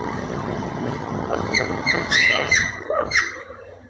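Indian ringneck parakeet giving a quick run of about six short, high squeaky chirps, each falling in pitch, starting about halfway in.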